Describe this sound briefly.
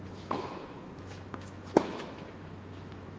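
Tennis rally on an indoor court.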